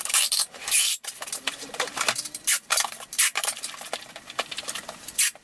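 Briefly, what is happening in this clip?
Handheld packing-tape gun running tape onto a cardboard box: tape screeching off the roll in repeated strips, with the rattle of the dispenser and the box being handled.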